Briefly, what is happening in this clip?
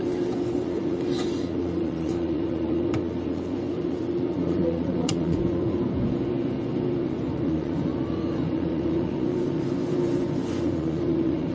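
A steady low hum with a constant pitch, with a few faint scattered clicks over it.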